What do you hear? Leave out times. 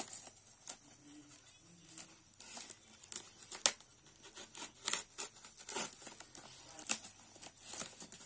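Packing tape being picked at and torn off a cardboard box, ripping and crinkling, with many sharp irregular snaps and taps on the cardboard.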